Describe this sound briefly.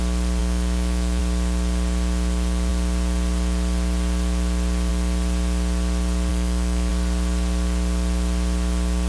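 Steady electrical mains hum with a ladder of even overtones over a constant hiss, unchanging throughout. No singing or instruments are heard.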